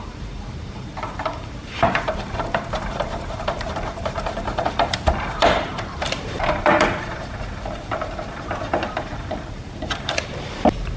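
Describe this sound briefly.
Hands handling and fitting parts into a plastic fan housing: scattered clicks, taps and knocks of plastic and small metal parts being set down and pushed into place.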